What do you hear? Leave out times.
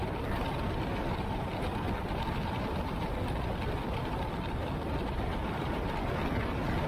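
Motorcycle cruising on a paved road: a steady, loud rush of wind and road noise with the engine running beneath it, heard from a microphone mounted on the bike.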